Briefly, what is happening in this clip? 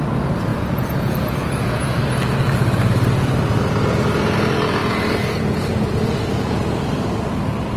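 Road traffic.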